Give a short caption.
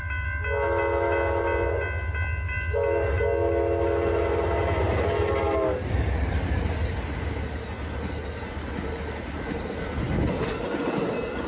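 Amtrak Coast Starlight passenger train sounding two long horn blasts.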